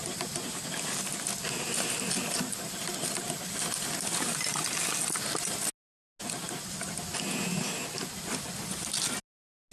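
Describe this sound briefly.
Pebbles and dry leaves clicking and rustling under a baby monkey's hands and feet as it scrambles over stony ground.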